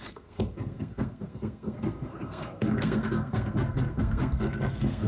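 A coin scratching the scratch-off panel of a paper bingo scratch card, in quick irregular strokes, louder from about three seconds in.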